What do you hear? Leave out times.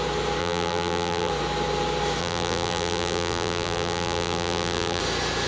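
Wood-Mizer LT40 portable band sawmill engine running at idle.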